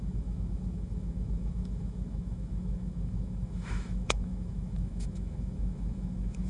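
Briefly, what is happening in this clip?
Steady low rumble of a car's engine and road noise heard inside the cabin while driving.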